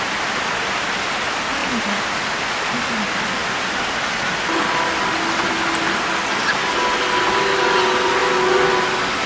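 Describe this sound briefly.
Steady outdoor night ambience: an even hiss, with a few faint held tones coming and going.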